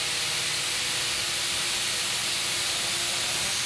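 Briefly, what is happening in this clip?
Air hissing steadily at a 20.8R38 tractor-tyre inner tube.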